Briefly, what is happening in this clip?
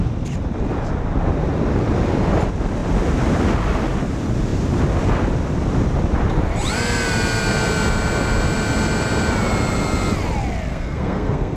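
Wind rushing over the microphone of a Sky Eye FPV radio-control plane in flight.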